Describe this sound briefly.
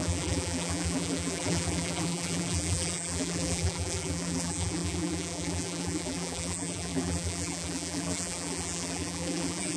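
Steady running noise of CNC longitudinal (Swiss-type) lathes on a machine-shop floor: a continuous mechanical hum and hiss.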